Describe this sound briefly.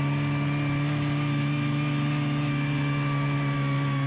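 Buran snowmobile's two-stroke engine running steadily under load while the machine rides through deep snow, heard from the rider's seat.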